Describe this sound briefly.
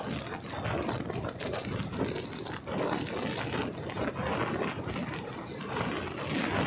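Motorcycle riding along a road: engine and tyre noise under wind rushing over the microphone, a steady noisy hiss that swells louder for stretches.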